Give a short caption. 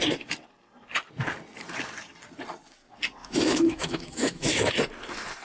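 Close-up eating sounds: irregular chewing and mouth noises as food is picked from a paper bowl with wooden chopsticks, with small clicks of the chopsticks against the bowl.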